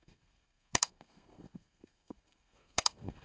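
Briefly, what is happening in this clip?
Hand tools working on a wooden door.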